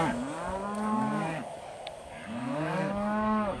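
A calf bawling while it is restrained in a calf cradle for castration. Two long calls, each rising then falling in pitch, follow the tail end of an earlier one.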